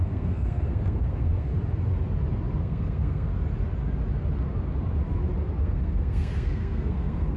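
Busy city-street traffic: a steady low rumble of passing vehicles, with a short sharp hiss of air lasting about half a second near the end.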